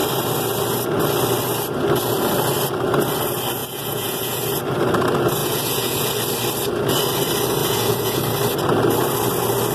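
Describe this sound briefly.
Drill press spinning a sanding drum, running steadily as the wooden bowl's rim is held against it and sanded, with small rises and dips in level as the pressure changes.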